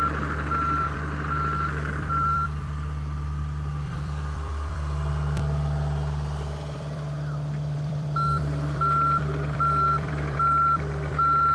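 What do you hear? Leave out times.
John Deere 50G compact excavator's diesel engine running steadily under hydraulic load.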